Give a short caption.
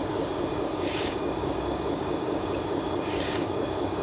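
A 1/14-scale RC Volvo EC360 excavator running steadily as its arm and tracks move, with a few sharp clicks scattered through.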